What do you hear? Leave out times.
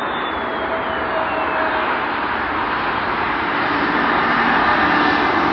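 Jet engines of an SAS Airbus A320neo airliner landing.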